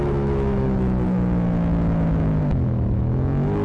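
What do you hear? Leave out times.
Yamaha MT-07's parallel-twin engine through a full Akrapovic exhaust, very loud, pulling hard with quick drops in pitch at the gear changes.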